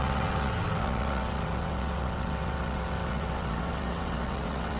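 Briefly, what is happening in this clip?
Bench grinder running steadily with a motor hum while the steel post of a Showa 49mm fork cartridge rod is ground against the spinning wheel. The rod is turned by hand to take the rolled-over thread tip down flush with the nut.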